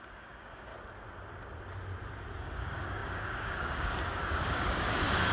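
An Amtrak ACS-64 electric locomotive leading a passenger train approaches at speed. The rush of its wheels on the rails grows steadily louder and peaks as the locomotive passes close by near the end. As it goes by, a high whine drops in pitch.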